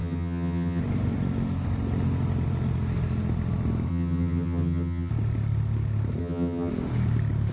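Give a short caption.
Yamaha Mio scooter's single-cylinder four-stroke engine heard on the move, revving up and dropping back again and again as the throttle is worked.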